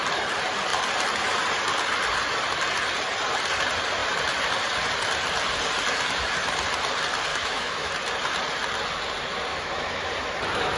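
Lionel O-gauge model train rolling past on its three-rail track: a steady whirring rattle of wheels and running gear.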